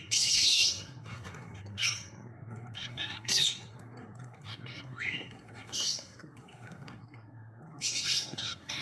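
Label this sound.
finch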